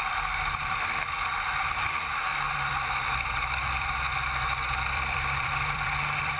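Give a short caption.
Rotax Max 125 cc two-stroke kart engine running at race speed, a loud steady drone heard from a camera mounted low on a kart, with other karts in the pack close by.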